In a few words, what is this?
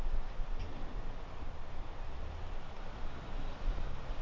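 turkey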